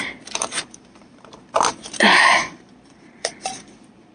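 Hands handling small plastic diamond-painting tools: light clicks and rustles, with a sharp click and then a short, louder rush of noise about two seconds in, and another click a little later.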